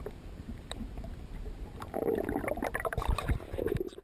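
Underwater noise picked up through a diving camera's housing: a faint water hiss, then a couple of seconds of irregular knocks and sloshing as the speared tilapia and spear are handled close to the camera, cut off abruptly about three and a half seconds in.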